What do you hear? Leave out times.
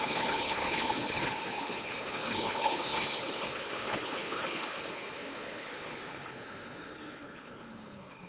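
Portable table saw running and ripping a 3/4-inch MDF board with a push stick.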